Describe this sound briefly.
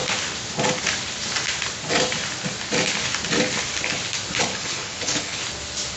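Scissors cutting through folded newspaper.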